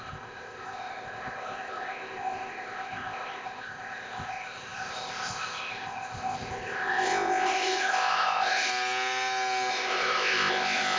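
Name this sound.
snowmobile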